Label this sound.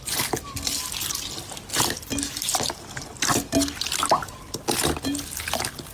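slime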